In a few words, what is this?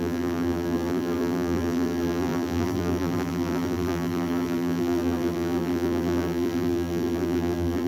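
motorcycle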